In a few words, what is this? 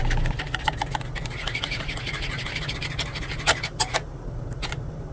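spoon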